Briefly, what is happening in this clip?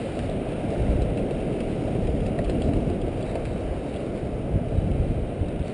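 Low, shifting rumble of wind and sea around a small boat at sea.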